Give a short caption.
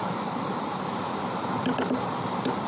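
Machete blade striking a wooden stick.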